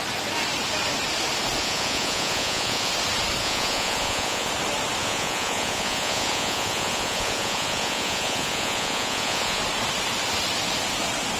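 Loud, steady rush of a waterfall: water pouring and splashing over rock.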